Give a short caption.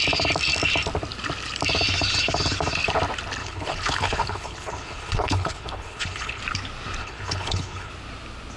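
A hooked European chub splashing and thrashing at the water's surface in a shallow stream while it fights the line.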